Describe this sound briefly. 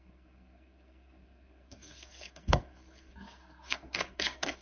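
Tarot deck being shuffled by hand: a quiet start.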